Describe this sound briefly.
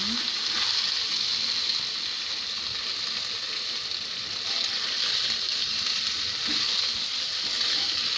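Pan-fried tofu and minced pork sizzling in a hot pan with a steady hiss as a spatula stirs and turns them.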